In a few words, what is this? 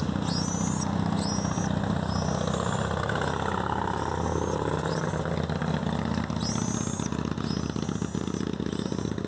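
marmoset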